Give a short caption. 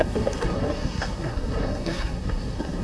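Boat's outboard motor running steadily at low speed, a low even hum under wind and water noise.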